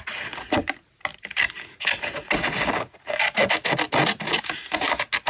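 Craft paper being handled: crisp rubbing and scraping strokes, irregular in length, with brief pauses about a second in and about three seconds in.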